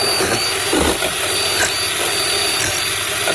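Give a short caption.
Ryobi cordless electric chainsaw switched on and running steadily with a high whine, its chain slicing a pickle against a wooden board.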